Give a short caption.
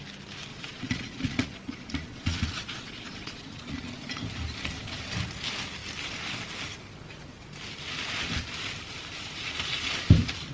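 Rustling of rose stems and leaves as a bunch of roses is set into a glass vase, with a few sharp knocks and clinks against the vase and counter.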